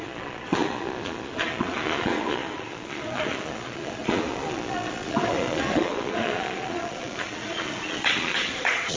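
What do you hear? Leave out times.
Tennis balls struck by rackets in a doubles rally.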